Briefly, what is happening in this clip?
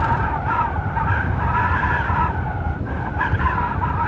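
Blizzard wind howling.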